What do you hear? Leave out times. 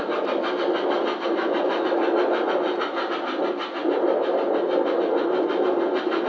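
Victorian Railways R class 4-6-4 steam locomotive working hard at speed, its exhaust beating in a fast, even chuff, with the train's running noise behind it. Played back from old videotape through a television speaker, so it sounds thin and has no bass.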